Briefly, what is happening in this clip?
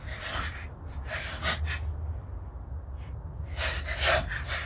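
Ratcheting torque wrench tightening spark plugs to 20 foot-pounds, in three runs of quick ratchet strokes with pauses between.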